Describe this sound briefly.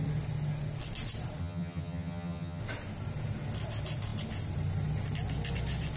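A nail file rasping against natural fingernails in short bursts of quick back-and-forth strokes with pauses between, shaping the nails square.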